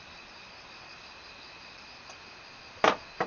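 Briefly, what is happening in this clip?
Steady chirring chorus of insects.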